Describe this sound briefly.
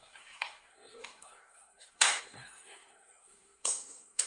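A string of about nine sharp clicks and knocks.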